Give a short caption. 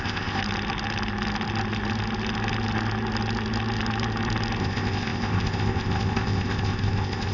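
Small scooter engine buzzing at a steady cruise with an unchanging pitch, over a steady rush of road and wind noise.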